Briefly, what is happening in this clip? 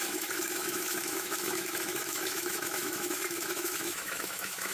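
Water running steadily.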